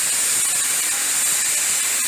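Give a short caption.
Stanier LMS Black Five 4-6-0 steam locomotive standing with its safety valves blowing off.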